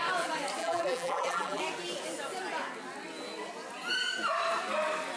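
A dog barking a few times over people's chatter.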